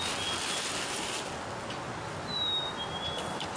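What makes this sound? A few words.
bird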